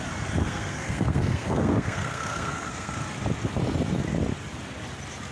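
Busy city road traffic heard from a moving motorcycle: motorcycle and car engines running and passing close by, rumbling with uneven surges, then quieter about four and a half seconds in.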